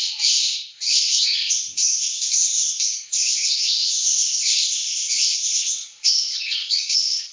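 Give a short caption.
A colony of zebra finches calling: many short chirps overlapping one another, thickening into dense spells of chatter now and then.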